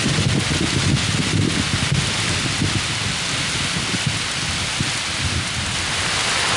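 Recorded rain-and-thunder soundtrack: a steady hiss of rain with irregular low rumbles of thunder that die away about four and a half seconds in.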